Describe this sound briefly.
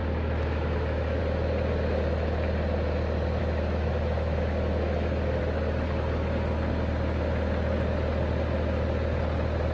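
Jeep engine running at a steady idle.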